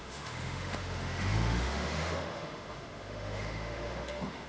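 Taxi's car engine pulling away: it revs up and grows louder about one and a half seconds in, then runs on more evenly and fades out near the end.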